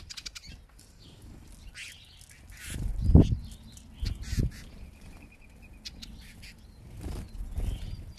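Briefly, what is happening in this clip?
Eurasian siskins fluttering their wings close by as they land on and take off from seed feeders.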